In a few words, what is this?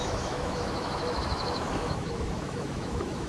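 wind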